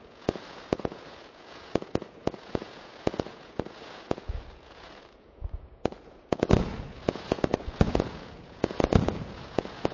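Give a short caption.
Aerial firework shells bursting one after another, each a sharp bang with crackling between them.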